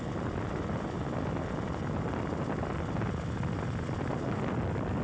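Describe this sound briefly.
Moving vehicle's engine and road noise, with wind buffeting the microphone.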